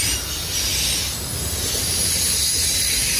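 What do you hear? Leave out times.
Loaded autorack and manifest freight cars rolling past on rail: a steady low rumble of wheels and cars, with high-pitched wheel squeal that comes and goes.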